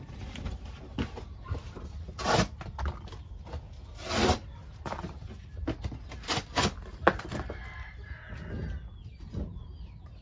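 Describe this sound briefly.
Chickens clucking and a rooster crowing.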